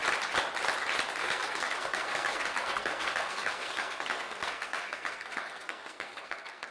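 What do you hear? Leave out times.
Audience applauding.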